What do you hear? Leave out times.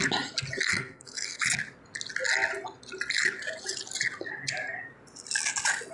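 A person chewing crunchy milky ice close to the microphone.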